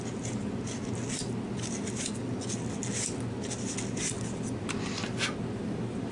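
Sharp little clicks and snips from a small hand tool working on wire leads, about five distinct ones roughly a second apart, over a steady low hum.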